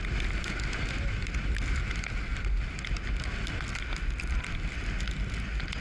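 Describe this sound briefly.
Strong gale wind buffeting the microphone over the rush of waves along a heeling sailboat's hull, with many scattered sharp ticks throughout.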